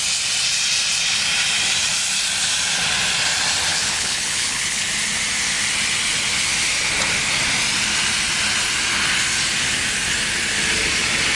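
Standing steam locomotive venting steam low at the front, by the cylinders, with a loud, steady hiss that holds unbroken, without any chuffing.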